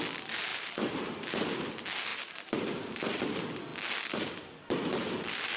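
A traca, a long chain of firecrackers, going off in a continuous rapid crackle, with louder bangs every second or two.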